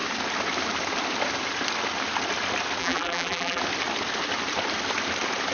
Rians, France - fontaine François
Cette fontaine servait aussi à abreuver les moutons. L'eau y coule avec force
This fountain was also used to water the sheep. Water flows with force